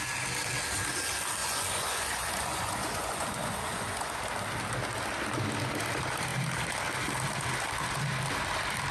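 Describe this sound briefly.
Model freight train running along its track: a steady rattle and rumble of the cars rolling over the rails.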